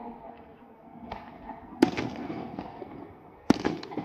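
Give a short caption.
Aerial firework shells bursting in a public display.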